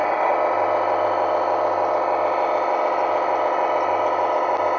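Tamiya Globe Liner RC truck driving, its MFC-01 sound unit playing a steady simulated diesel engine note through its speaker. The note changes a little near the end.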